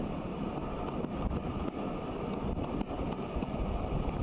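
Steady low rumble of a moving steam-hauled train carriage running along the track, with wind buffeting the microphone.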